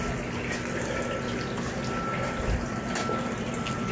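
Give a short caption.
Water from a disappearing fountain trickling over a honeycombed limestone boulder.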